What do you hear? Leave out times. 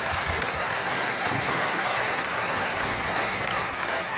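Crowd applauding in a school gymnasium.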